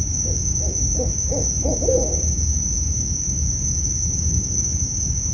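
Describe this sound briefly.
Barred owl hooting.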